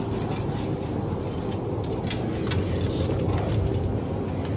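Supermarket background noise: a steady low hum, with a few light clicks and clatters between about two and four seconds in.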